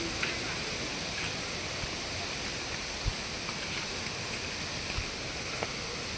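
Steady rushing water from a stream, with two soft low thumps near the middle.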